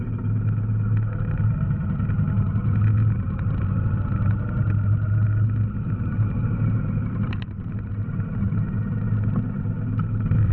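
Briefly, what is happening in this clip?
Honda VTX 1300's V-twin engine running steadily as the motorcycle is ridden at street speed.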